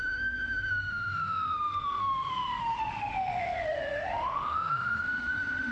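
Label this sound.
siren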